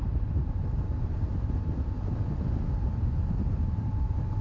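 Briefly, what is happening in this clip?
Wind rushing over the microphone of a BMW GS boxer-twin motorcycle riding at a steady speed, over the low, even drone of the bike.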